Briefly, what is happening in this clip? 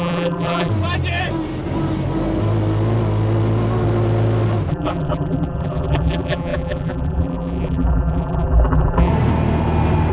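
Side-by-side UTV engine running as it is driven over a rough dirt trail, the engine note rising and dropping repeatedly with the throttle.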